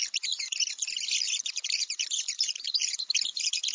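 A woman's voice played fast-forward, sped up and pitched high into a rapid, continuous chirping chatter with no low tones.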